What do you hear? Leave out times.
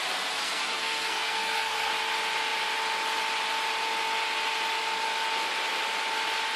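Snack-food production machinery running, including rotating drum seasoning machines: a steady, dense rushing machine noise.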